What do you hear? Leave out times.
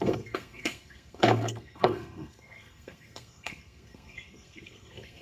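Irregular knocks and clinks of steel gears and shafts being handled inside an opened power tiller gearbox.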